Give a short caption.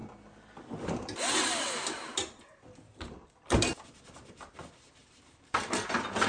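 Clattering and rubbing handling noises on a dishwasher.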